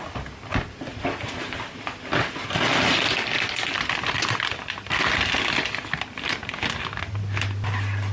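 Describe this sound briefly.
Plastic grocery packaging crinkling and rustling as items are unpacked and set down on a counter.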